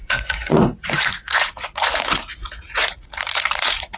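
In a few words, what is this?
plastic bag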